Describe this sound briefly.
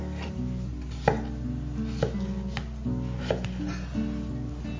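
Kitchen knife cutting peeled raw potatoes into chunks on a wooden cutting board.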